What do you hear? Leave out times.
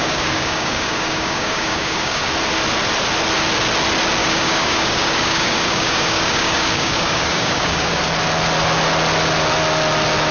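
A Honda motorcycle running flat out at close to 300 km/h. Heavy wind rush over the microphone covers a steady high-revving engine note that barely changes pitch.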